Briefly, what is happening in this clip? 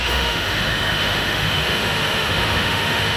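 Austin Morris LD van driving, heard from inside the cab, on its first drive in 45 years.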